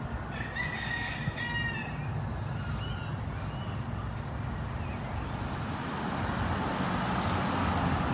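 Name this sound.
rooster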